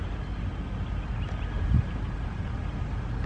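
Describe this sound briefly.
Kawasaki Ninja ZX-10R inline-four engine idling through a Scorpion RP1 GP exhaust.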